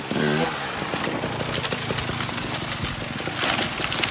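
Dirt bike engine running with a rapid putting beat, briefly changing pitch early on, then a clatter near the end as the bike crashes into the brush.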